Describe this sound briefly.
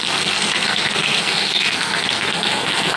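Cornflour-coated chicken pieces deep-frying in hot oil in a kadai, a steady sizzle with many small crackles.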